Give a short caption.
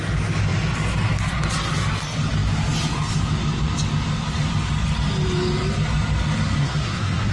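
Store ambience: a steady low rumble with a few light clicks and faint distant voices.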